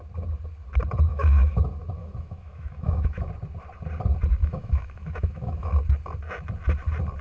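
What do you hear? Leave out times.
Water splashing and sloshing around a small trimaran's hulls and the waders' legs as the boat is pushed out of the shallows onto the sand, over a low buffeting rumble.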